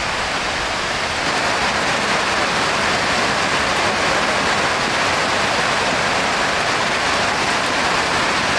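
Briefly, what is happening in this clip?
Heavy rain pouring down, a dense steady hiss.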